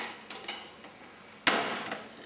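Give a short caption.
Boston shaker, a metal tin over a mixing glass, being fitted together and sealed with a sharp knock.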